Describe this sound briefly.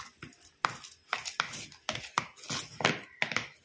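Plastic rice paddle scraping and tapping against a metal cake tin as a sticky biscuit-and-Nestum mixture is spread and patted flat. The scrapes and taps come irregularly.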